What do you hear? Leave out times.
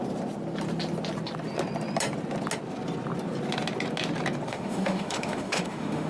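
Clicks, taps and light metal clatter from a desktop computer being assembled by hand: a screwdriver working in the steel case and plastic cable connectors pushed into place.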